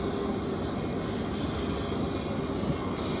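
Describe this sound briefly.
The RORO cargo ship Nanotsu's diesel engines running with a steady drone as the ship passes under way, with an even hiss over it and a few faint steady tones.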